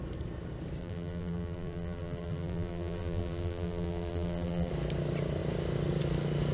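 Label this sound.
motor vehicle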